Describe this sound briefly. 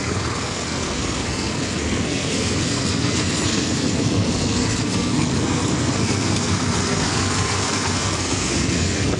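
Double-stack container train rolling along at speed, a steady rumble and clatter of its well cars' wheels on the rails, heard from a car driving alongside.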